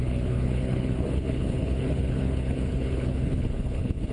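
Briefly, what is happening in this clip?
Motorcycle engine running while ridden.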